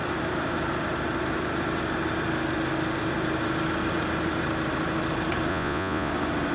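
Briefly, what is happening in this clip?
Four-cylinder 2.0 turbo-diesel engine of a 2007 Daewoo Winstorm (Chevrolet Captiva) idling steadily.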